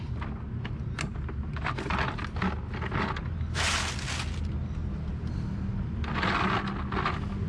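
The empty black plastic tank of a Bosch GAS 15 wet/dry vacuum cleaner being handled and turned over: scattered sharp clicks and knocks of hard plastic, with two longer scraping noises about four and six and a half seconds in. A steady low hum runs underneath.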